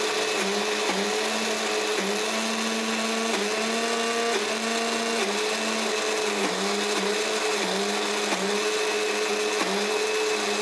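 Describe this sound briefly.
Electric mixer grinder grinding soaked dal coarsely in its jar.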